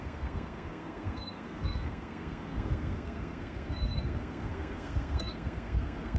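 Air fryer's touch control panel beeping as its buttons are pressed to set the cooking time: four short, high beeps a second or two apart, over a low rumble.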